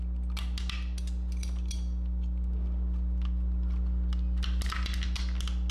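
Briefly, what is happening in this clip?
Wiring harness leads and plastic connectors rustling and clicking as they are handled and pushed into a motorcycle headlight shell: a run of small irregular clicks over a steady low hum.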